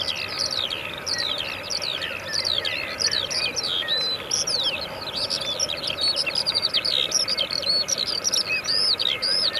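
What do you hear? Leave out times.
Black grouse lek: a steady low bubbling chorus from the displaying males sits under a dense stream of quick, high, falling chirps from other birds.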